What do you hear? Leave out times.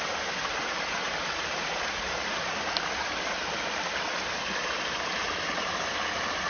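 Shallow mountain stream running over mossy rocks and down a small two-step sliding cascade: a steady, even rush and splash of water.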